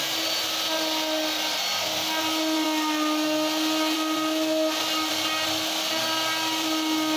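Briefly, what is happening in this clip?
Electric plunge router running steadily at high speed while carving a pattern into wood, a continuous high whine that sags slightly in pitch now and then as the bit cuts.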